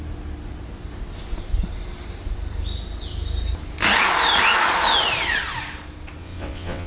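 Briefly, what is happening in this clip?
A power tool's electric motor running in two stretches.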